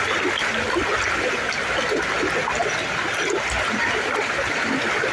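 Floodwater streaming across a road in a steady wash, with many small gurgles and splashes scattered through it.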